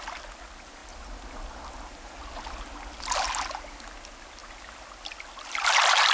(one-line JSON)
{"title": "Newton Stewart, UK - Portyerrock Bay, near Isle of Whithorn, 24 August 2021", "date": "2021-08-24 14:00:00", "description": "It was a very sunny and warm day when I recorded this, and I actually got sunburn from sitting out for too long. This section of coast is very sheltered, and there isn't much of a beach so the waves, such as they are, just lap against the shore. It's very peaceful, and traffic using the road in this area is minimal. The area is surrounded by farm land, and towards the end of the track you can hear a sort of breathing and rustling sound from the left side. This is a cow that had wandered over to say hello, and started eating the grass nearby. Recorded 24 August 2021, using the Sony PCM D100 and Audio Technica AT8022 stereo microphone.", "latitude": "54.72", "longitude": "-4.36", "altitude": "8", "timezone": "Europe/London"}